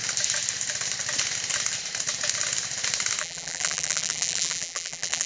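Airsoft guns firing rapid bursts: a fast run of sharp clicks over a steady hiss.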